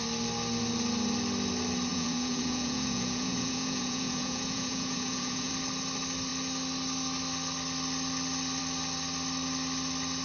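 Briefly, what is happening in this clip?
CNC-converted mini mill cutting quarter-inch steel plate with a quarter-inch carbide roughing end mill at 4,500 RPM under flood coolant: a steady machine whine with several held tones.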